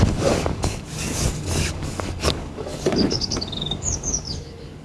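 Irregular rubbing and knocking from handling the fishing pole while a hooked fish is brought in. About three seconds in, a small bird chirps a quick run of high notes, then a few short whistled calls.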